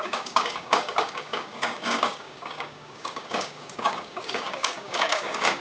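Plastic clicking and crinkling as a Transformers toy and its clear plastic wrapping are handled, in two stretches of quick, irregular clicks with a short lull between them.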